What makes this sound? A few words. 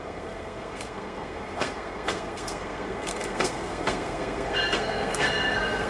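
diesel locomotive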